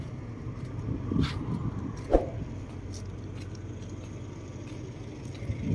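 Outdoor street background: a steady low rumble of an open road with cars, with one sharp knock about two and a half seconds in.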